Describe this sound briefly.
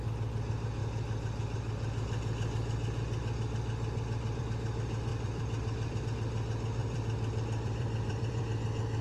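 Diesel engine of an Alstom diesel-electric locomotive running as it pulls slowly past.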